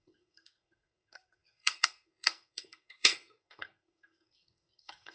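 Hard plastic clicking and snapping as a Cobra MicroTalk walkie-talkie's housing is pried and pulled apart by hand: about half a dozen sharp clicks over two seconds, then a quicker cluster of small clicks near the end.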